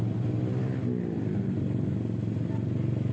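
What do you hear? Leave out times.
Honda Vario scooter's single-cylinder four-stroke engine running loud through a freshly fitted racing exhaust.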